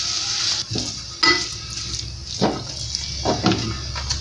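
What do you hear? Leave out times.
A steel spoon stirring and scraping dry-fried prawns around a non-stick kadhai, with a few sharp clinks of the spoon against the pan.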